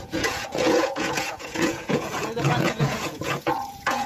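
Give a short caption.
Long steel ladle stirring rice and lentils in water in a large aluminium pot, scraping against the pot walls and bottom in repeated irregular strokes, with sloshing.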